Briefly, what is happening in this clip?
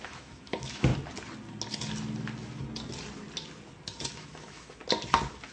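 Wooden spoon stirring moist crushed-saltine cracker stuffing in a stainless steel mixing bowl, with irregular knocks and scrapes of the spoon against the metal as the milk is worked in.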